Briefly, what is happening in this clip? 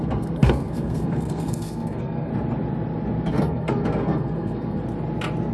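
Clicks and metallic clatter from handling the coin and bill mechanisms of an opened snack vending machine, with coins clinking.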